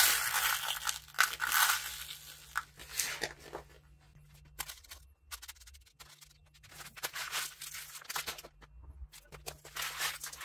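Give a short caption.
Hands handling pitted black olives and coarse salt in a plastic tub: irregular crunching and rustling bursts.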